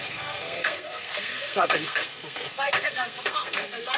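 Rice pin noodles, bean sprouts and greens sizzling on a large flat steel pan over a gas burner. A metal spatula scrapes and clinks against the pan at an irregular pace as the food is stir-fried, under a steady hiss of frying.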